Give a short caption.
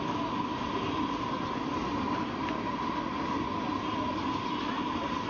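Steady din of a busy street: traffic noise and distant voices, with a steady high-pitched tone running through it.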